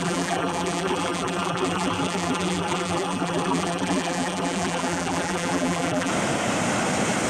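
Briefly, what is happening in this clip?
Mountain creek cascading over boulders in whitewater.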